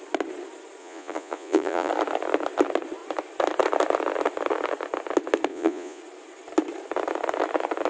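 Aerial fireworks bursting in rapid volleys of sharp pops and crackles, thinning out briefly about six seconds in before picking up again.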